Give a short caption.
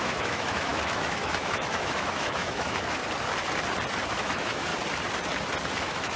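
Steady hiss and splatter of water jets from an arched walk-through fountain.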